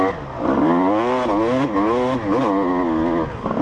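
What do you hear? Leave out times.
Honda CR250 two-stroke motocross engine under hard riding: the pitch climbs and falls again and again as the throttle is opened and shut through the gears.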